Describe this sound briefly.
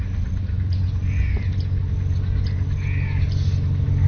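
Birds calling repeatedly over the low, steady drone of an approaching Pakistan Railways ZCU-20 diesel-electric locomotive.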